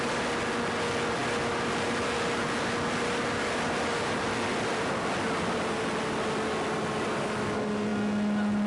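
Engine of a radio-controlled PC-9 model plane running at high speed, heard from on board with heavy wind rush over the microphone. Its pitch drops slightly near the end as the wind noise eases.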